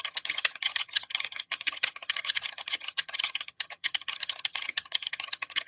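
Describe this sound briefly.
Mechanical keyboard with Akko V3 Cream Black Pro linear switches on an FR4 plate in an aluminium case, with MT3-profile PBT keycaps, being typed on quickly and continuously.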